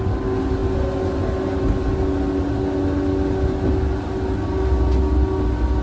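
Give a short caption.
Electric tram running, heard from inside the car: a low rumble of the wheels on the rails under a steady whine in several tones, some of which shift slowly in pitch.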